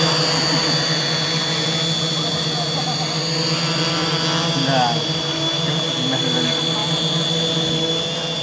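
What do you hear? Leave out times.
XAircraft X650 V4 quadcopter's electric motors and propellers hovering, a faint steady whine made of several held pitches.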